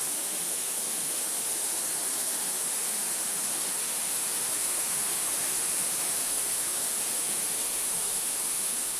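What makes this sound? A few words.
waterfall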